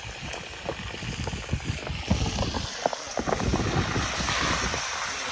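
Wind buffeting the microphone: a gusty, rumbling noise that starts suddenly and grows somewhat louder toward the middle.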